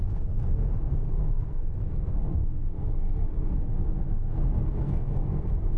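Lexus LM hybrid's four-cylinder petrol engine at full throttle, droning at near-constant revs while the car accelerates: the CVT automatic gearbox holds the revs steady instead of changing up. Heard inside the cabin.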